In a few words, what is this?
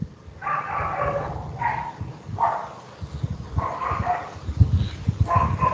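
dog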